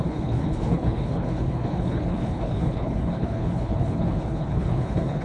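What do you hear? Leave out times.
Cabin noise inside a Bombardier Flexity Freedom light rail vehicle running between stops: a steady low rumble with a few faint clicks.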